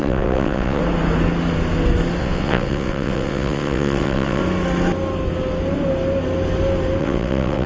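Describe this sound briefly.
Komatsu PC210 hydraulic excavator working: its diesel engine runs steadily with a high, slightly wavering whine, and a lower tone comes and goes as the load changes.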